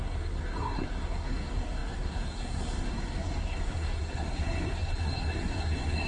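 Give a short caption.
EMD WDP4-class diesel-electric locomotive, with its two-stroke 16-cylinder engine, running slowly past at close range as the train enters the station.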